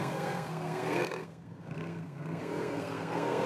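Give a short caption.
Formula Offroad hill-climb car's engine revving hard as it climbs a steep sand slope.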